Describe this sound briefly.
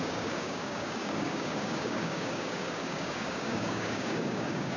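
Manai Falls, a waterfall plunging into the Gokase River gorge, giving a steady rush of falling water.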